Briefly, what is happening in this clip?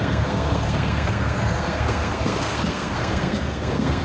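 Diesel-hauled heritage passenger train heard from a carriage window.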